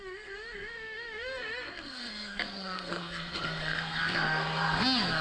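Small nitro engine of a HoBao Hyper 7 RC buggy: a wavering high-revving buzz for about two seconds, dropping to a steady idle, then blipped up and down about twice a second near the end, louder with each rev.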